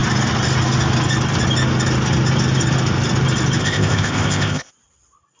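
Vehicle engine running steadily with a constant hum, heard from inside the vehicle. It cuts off suddenly about four and a half seconds in.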